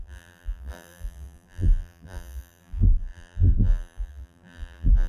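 A muffled heartbeat of soft low thumps about twice a second, with heavier beats four times, under a faint breathy hiss.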